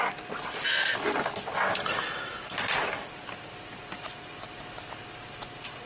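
Power-supply cable bundle rustling and its plastic connectors clicking as the wires are handled, with a sharp click about three seconds in; after that only a few faint ticks.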